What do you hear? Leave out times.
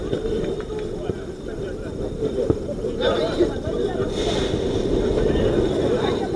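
Players' distant shouts and calls during a small-sided football game on an artificial pitch, over steady outdoor background noise, with a few sharp knocks of the ball being kicked.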